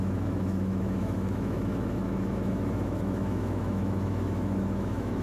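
Lawn mower engine running steadily while cutting grass.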